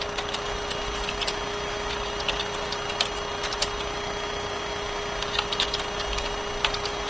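Computer keyboard keystrokes, scattered light clicks as numbers are typed into input fields, over a steady low hum.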